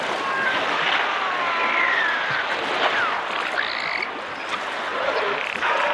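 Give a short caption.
Beluga whales calling: a chorus of whistles, chirps and squeals, some gliding up or down in pitch, mixed with buzzy pulsed calls and scattered clicks.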